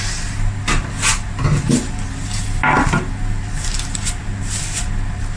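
A metal baking tray lined with baking paper being handled on a stone countertop: faint paper rustles and scrapes, with one louder knock of the tray about a third of the way in.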